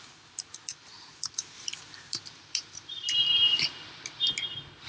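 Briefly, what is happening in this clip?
Keys of a computer keyboard clicking as a password is typed at a login screen: a dozen or so quick, irregular faint clicks.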